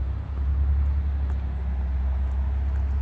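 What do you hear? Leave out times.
Road traffic on a wet road.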